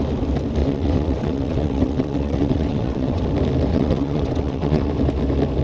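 Wind rushing over the microphone of a camera on a fast-moving racing bicycle, with the tyres rumbling and crunching steadily over a gravel road.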